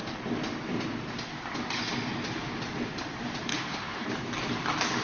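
On-ice hockey game sound: skate blades scraping the ice, with many sharp clacks of sticks and puck. There are two louder scrapes about one and a half and four and a half seconds in.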